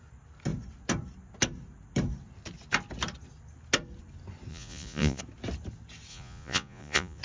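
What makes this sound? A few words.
metal bracket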